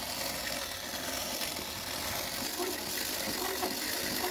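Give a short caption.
Clockwork motor of a 1950s Disney wind-up Cinderella and Prince dancing toy running, a steady mechanical whirring rattle as the figures turn.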